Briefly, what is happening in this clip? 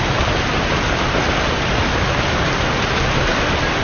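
Steady rain falling, an even hiss with occasional individual drops ticking sharper above it.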